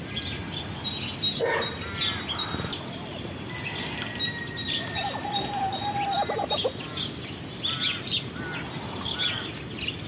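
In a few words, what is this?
chicken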